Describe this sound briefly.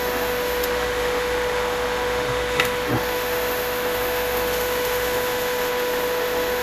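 Portable induction cooktop running with a steady hum, under a pot of sauce simmering and bubbling.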